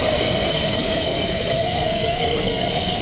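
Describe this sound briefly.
E7 series Shinkansen pulling out and accelerating past, its traction motor whine climbing steadily in pitch as it gathers speed, over the rumble of the wheels on the rails.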